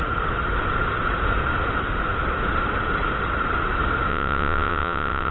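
Steady rush of churning water in a dam spillway's tailwater, an unbroken noise that holds even throughout.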